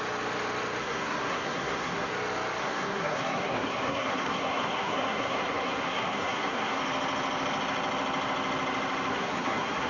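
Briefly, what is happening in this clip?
Clarke Air Industrial three-phase air compressor running, its electric motor driving the piston pump in a steady mechanical drone.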